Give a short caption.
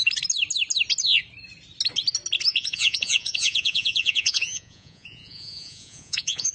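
Caged goldfinch singing: long phrases of rapid twittering trills and quick gliding notes, broken by short pauses.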